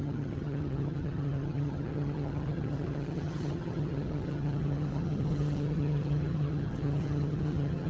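Steady low rumble of a train at a station platform, with a low hum in it, growing a little louder in the second half.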